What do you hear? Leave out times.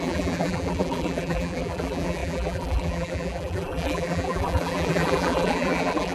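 Cars of a mixed freight train passing at speed.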